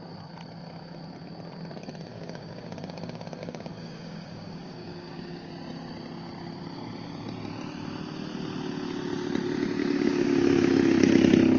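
Single-cylinder DLE 55cc two-stroke gas engine of a giant-scale RC aerobatic airplane running, growing steadily louder from faint to loud as the plane comes in close.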